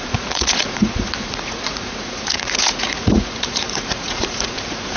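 Hockey card pack being opened by hand: the wrapper crinkling and tearing in short crackles, with the cards clicking as they are handled. A dull thump comes a little past three seconds in.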